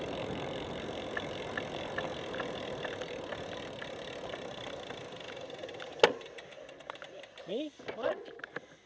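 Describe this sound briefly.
Road bicycle riding, heard from a camera on the bike.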